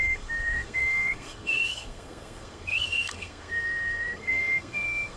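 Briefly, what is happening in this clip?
A person whistling a tune: a string of clear held notes that step up and down in pitch.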